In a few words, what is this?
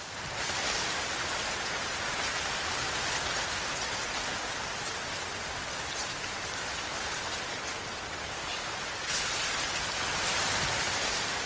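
noise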